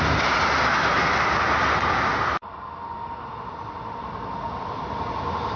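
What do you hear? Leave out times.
Electric regional trains of double-deck coaches passing at speed close by, a steady rush of wheels on rails.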